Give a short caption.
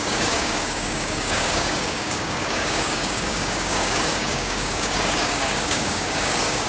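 A steady rushing noise throughout.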